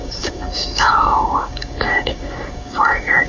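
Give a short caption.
A woman whispering in soft, breathy phrases, with a few sharp clicks between them.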